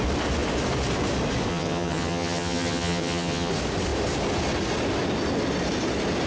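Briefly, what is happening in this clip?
Freight train of tank cars and boxcars rolling past close by: a steady, loud rumble of steel wheels on the rails with clickety-clack over the rail joints.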